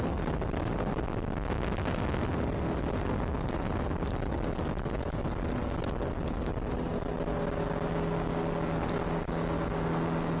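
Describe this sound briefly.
Outboard motor driving a small boat at speed, with wind buffeting the microphone and the hull rushing over the water.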